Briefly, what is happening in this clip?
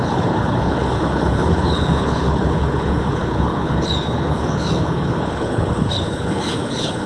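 Scania truck's diesel engine running as the tractor-trailer pulls slowly past.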